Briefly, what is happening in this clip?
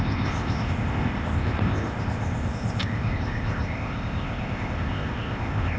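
Outdoor park ambience: a steady low rumble and hiss with a few faint short bird chirps and a rapid run of faint high ticks. Three sharp clicks cut through.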